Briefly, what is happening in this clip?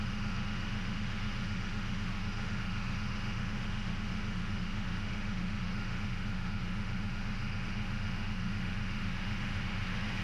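Heavy engine idling steadily.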